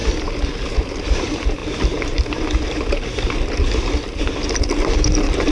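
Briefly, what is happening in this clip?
Mountain bike ridden over a loose gravel track, heard from the bike itself: tyres crunching on stones and the bike rattling over bumps, under a steady low rumble.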